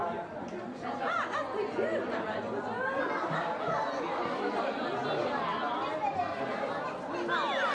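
Overlapping chatter of many people talking at once in a large indoor room.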